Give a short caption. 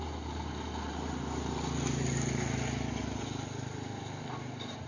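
UD Quester dump truck's diesel engine running with a steady low drone, growing louder as the truck approaches.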